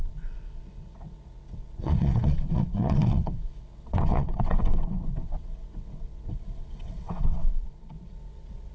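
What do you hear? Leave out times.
Handling noise on a plastic fishing kayak.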